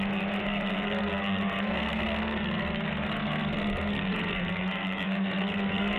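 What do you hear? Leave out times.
Walkera Hoten-X quadcopter's motors and propellers running in flight, heard close up from a camera mounted on the aircraft: a loud steady buzz with a low hum whose pitch shifts briefly a few times.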